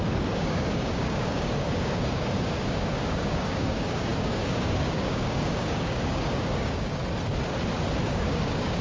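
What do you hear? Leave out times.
Dettifoss waterfall's thunderous roar, a loud, steady rushing of a huge volume of glacial river water plunging over the brink and churning at its foot.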